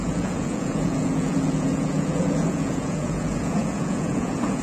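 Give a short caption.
JCB 3DX backhoe loader's diesel engine running steadily while its backhoe arm digs.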